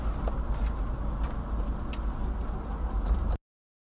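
Low, steady rumble inside a stationary car's cabin, with a few faint, irregular clicks. It cuts off abruptly about three and a half seconds in.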